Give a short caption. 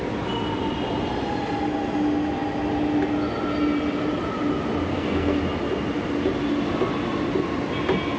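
Electric metro train whining as it slows, several tones falling slowly in pitch over a steady hum and a constant rumble.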